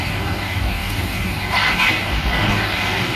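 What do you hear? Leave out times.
Steady low machine hum at a tyre-changing machine.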